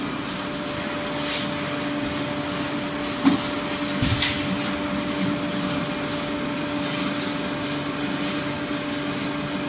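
Steady mechanical hum of an automatic inline piston filling machine running, with a sharp click about three and a half seconds in and a short hiss just after.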